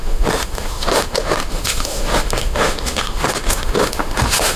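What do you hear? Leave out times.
Close-miked biting and chewing of frozen ice dusted with matcha powder: a quick, continuous run of crisp crunches.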